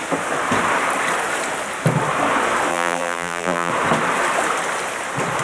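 Steady rushing and splashing of water driving an overshot mill wheel, with a few sharp knocks from the turning mill machinery.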